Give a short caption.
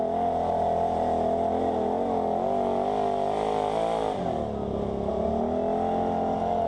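ATV engine running steadily while riding a dirt trail.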